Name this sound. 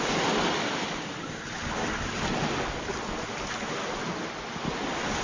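ocean waves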